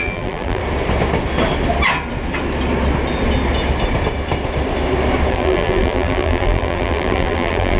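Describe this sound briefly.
NZR Da class (EMD G12) diesel-electric locomotive's EMD 567 two-stroke engine running steadily under power while the train is moving, heard close up from on board, with wheel and rail noise.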